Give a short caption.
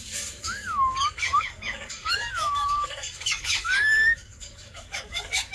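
Parrots whistling and chattering.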